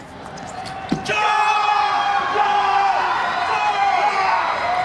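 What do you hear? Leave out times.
A table tennis rally: the celluloid ball clicks off bats and table.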